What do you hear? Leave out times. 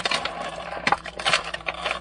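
Kitchen handling sounds at a small gas hob over a steady low hum: scattered knocks and clicks of a frying pan and utensils.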